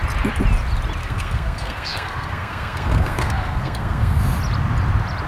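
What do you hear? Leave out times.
A three-horse Percheron draft team pulling a walking plow through the field, its hooves and harness faintly heard over a steady low rumble.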